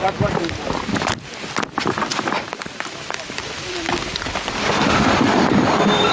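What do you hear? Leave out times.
Footsteps walking over a steady hiss of rain, heard in several short clips cut together.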